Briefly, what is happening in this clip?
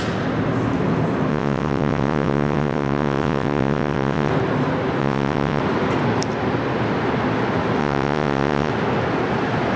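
Rubber-tyred Montreal Metro train approaching through the tunnel: a steady rumble echoing in the station.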